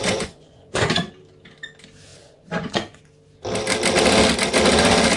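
Industrial sewing machine stitching through layered vinyl, with rapid needle strokes in three short bursts of a few stitches each, then running steadily from about two-thirds of the way in.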